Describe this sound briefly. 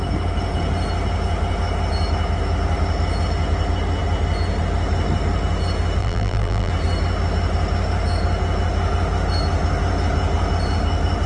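Diesel-hauled passenger train creeping along the platform.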